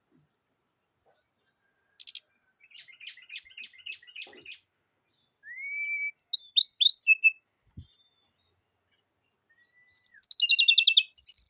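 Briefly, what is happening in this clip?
Brown-chested jungle flycatcher singing.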